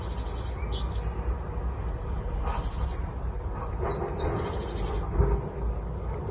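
Steady low outdoor rumble with a few short, high bird chirps, a cluster about half a second in and another about three and a half seconds in.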